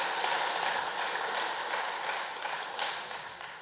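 Audience applause in a hall, many hands clapping, dying away gradually until it has almost stopped near the end.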